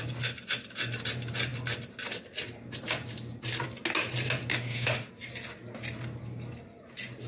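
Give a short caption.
A knife scraping the scales off a mojarra on a plastic cutting board in a concrete sink: a long run of quick, rasping strokes.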